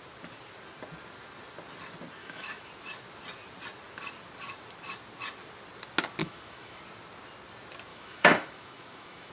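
A utensil scraping whipped cream mixture out of a mixing bowl in a run of short, even strokes. Then come a couple of sharp clicks and one louder knock, from a utensil or bowl striking against the tub.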